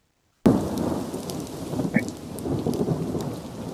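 Rain and thunder from a storm scene on a soundtrack, a faint steady noise with rumbling swells that starts suddenly under a second in and cuts off suddenly.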